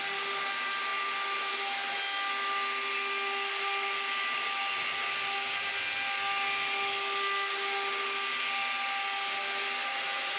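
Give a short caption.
CNC router spindle running steadily at speed while it engraves grooves into a wooden door board: a constant high whine over a hiss.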